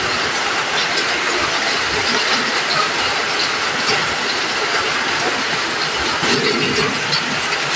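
Steady hiss of rain.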